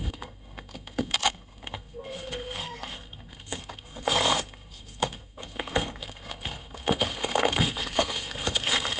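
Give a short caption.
Cardboard ice-bar box being opened by hand: flaps pulled back and packaging crinkling and rustling as bars are taken out, with scattered small clicks and taps.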